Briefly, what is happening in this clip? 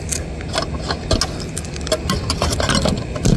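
Hands working at a sheet-metal roof dryer vent hood to get at its lint screen.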